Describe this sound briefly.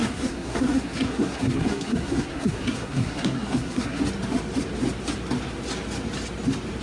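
Paintbrush scrubbing and dabbing oil and cold wax paint into the nooks and crannies of a textured panel.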